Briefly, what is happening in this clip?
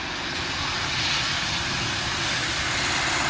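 Airbus A320neo's twin turbofan engines running as the airliner rolls out along the runway after landing.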